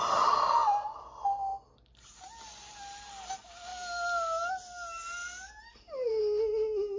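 A woman's wordless, emotional wails, of someone overcome with excitement. First comes a breathy high cry that falls in pitch, then a long wavering wail, and near the end a lower moan sliding down.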